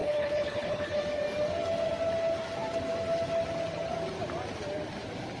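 Crowd chatter over splashing fountain water, with a long steady tone held for about four and a half seconds.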